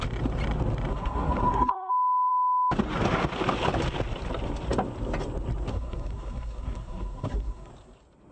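Road and wind noise from a car inside its cabin, cut off about one and a half seconds in by a one-second pure beep: a censor bleep. The car then slides off the road into deep snow with a run of crunching knocks and rattles, fading away near the end.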